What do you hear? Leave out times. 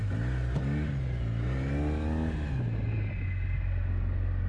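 Polaris RZR side-by-side's engine running while driving, revving up and down several times with steadier stretches in between.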